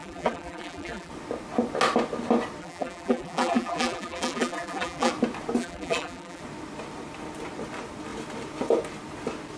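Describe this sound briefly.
A metal loaf pan handled on a wooden cutting board while it is greased and coated with semolina: scattered knocks and taps of the pan.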